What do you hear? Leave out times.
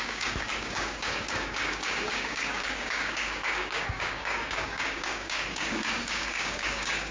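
Audience applauding, a dense run of hand claps that keeps going.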